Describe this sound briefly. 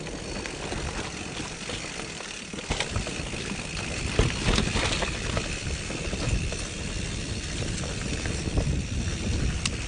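Mountain bike riding down a rough singletrack trail: a steady rumble of tyres on dirt and stones, with scattered sharp knocks and rattles as the bike hits bumps.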